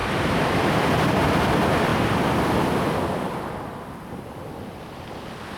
七星潭, Xincheng Township - At the beach
sound of the waves
Zoom H2n MS+XY +Sptial Audio
Xincheng Township, Hualien County, Taiwan, 19 July 2016, ~12:00